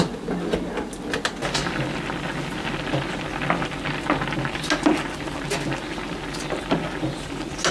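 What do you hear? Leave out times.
Packaging rustled and crinkled as a tteokbokki kit is unpacked.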